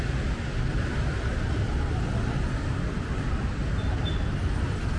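City street traffic: motorbikes and cars passing with a steady low rumble.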